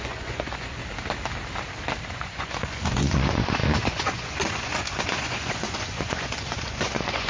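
Raindrops tapping irregularly on the plastic sheeting of a greenhouse, with a brief low rumble about two and a half seconds in.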